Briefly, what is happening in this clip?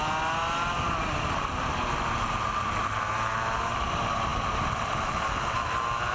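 Kart's Vortex ROK 125cc two-stroke engine revving up and down at low speed.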